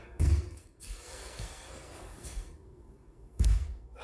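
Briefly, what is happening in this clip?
A man breathing hard during exertion.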